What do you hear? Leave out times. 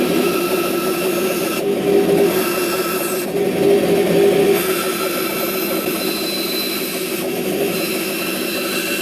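Bandsaw running steadily as its blade cuts through a G10 handle-scale sheet.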